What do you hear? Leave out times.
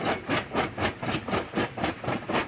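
Jaw crusher running and crushing rock blocks between its ribbed jaw plates.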